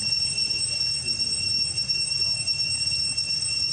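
A continuous high-pitched insect drone, two steady tones one an octave above the other, over a low, uneven rumble.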